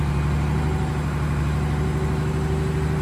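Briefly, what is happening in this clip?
Heavy diesel engine of earthmoving machinery running steadily.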